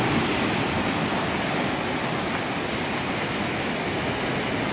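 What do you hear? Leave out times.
Ocean waves breaking over rocks below.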